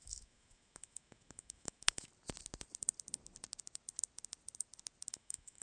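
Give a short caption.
Close-miked ASMR trigger sounds from a small object handled with the fingers right at an earphone microphone. A brief rustle comes first.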